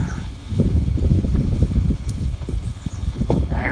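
Wind buffeting the microphone: an irregular low rumble that comes and goes, with no steady pitch.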